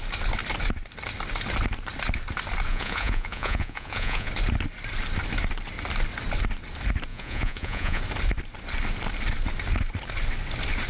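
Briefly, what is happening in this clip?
Hoofbeats of a palomino mare moving fast on a dirt trail, a continuous run of thuds, heard through a helmet camera with wind rumbling on the microphone.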